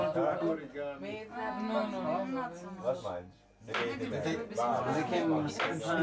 Maribor, Medvedova, Babica - the other night
a late gathering
23 November 2011, 02:50